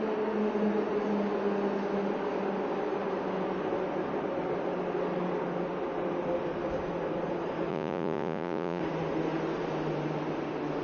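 Metro train running into the station, a loud steady rumble with a motor whine that falls slowly in pitch and dies away near the end as the train comes to a stop.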